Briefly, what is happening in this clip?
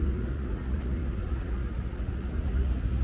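Steady low outdoor city rumble.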